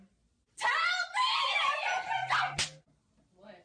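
A girl screaming loudly for about two seconds, with a sharp slap near the end of the scream.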